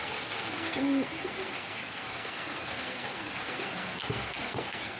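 Knife cutting pineapple on a cutting board: several sharp knocks of the blade against the board over the last second or so, over a steady hiss. A brief low pitched sound, like a coo or hum, about a second in.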